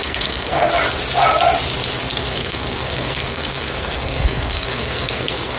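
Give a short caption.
Steady faint hiss with scattered light crackles.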